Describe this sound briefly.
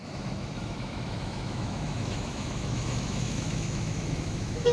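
Large diesel coach buses running at low speed as they drive past, in several short clips cut together.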